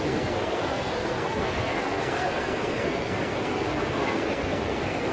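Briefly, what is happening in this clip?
Ocean surf washing into the shallows in a steady rush of water, with faint voices of bathers in the water.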